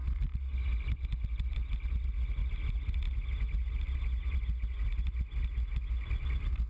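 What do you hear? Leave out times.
Wind buffeting the microphone during a fast road-bike descent: a steady, loud low rumble, with the hiss of bicycle tyres on a wet road beneath it.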